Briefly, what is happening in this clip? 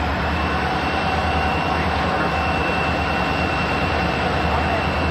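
Diesel-electric freight locomotives running under power as the train pulls away.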